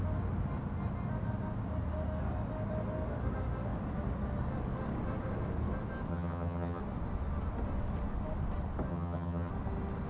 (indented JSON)
{
  "title": "pont des arts, paris",
  "date": "2010-06-22 15:00:00",
  "description": "paris pont des arts, tourists, akkordeon, water",
  "latitude": "48.86",
  "longitude": "2.34",
  "altitude": "29",
  "timezone": "Europe/Paris"
}